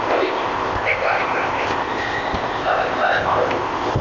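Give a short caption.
Players' shouts and calls on a football pitch during play, over a steady low hum.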